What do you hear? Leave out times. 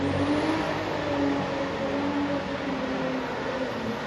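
Blue Ford pulling tractor's engine at full throttle, dragging the weight-transfer sled down the track.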